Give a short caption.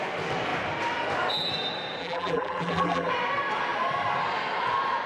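Indoor volleyball play echoing in a gym hall: repeated sharp hits of the ball, brief high sneaker squeaks on the hardwood court, and players' and spectators' voices calling and cheering throughout.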